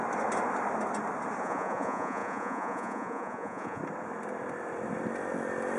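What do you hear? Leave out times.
Cars driving over a railway level crossing, with a spread of tyre and engine noise.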